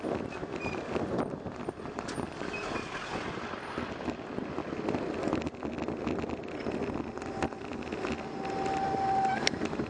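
Wind and road noise from a bicycle ride in city traffic, with motor vehicles running close ahead. Near the end a steady brake squeal lasts about two seconds as the bike slows toward a stop, followed by a few sharp clicks.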